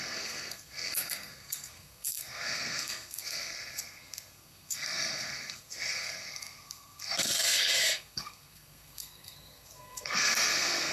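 Handling noises: scattered light clicks and short rustles, with a louder rustle a little past the middle.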